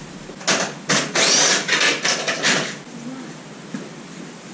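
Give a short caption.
Knocking, rattling and scraping of a sectional garage door panel as it is handled and lifted out of its metal tracks.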